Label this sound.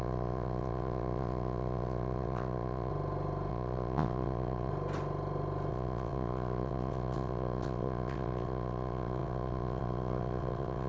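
electric motor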